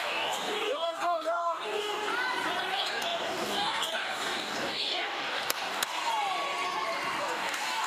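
Basketball bouncing on a hardwood gym floor, with indistinct voices of players and spectators echoing in the hall. There are two sharp knocks about five and a half seconds in.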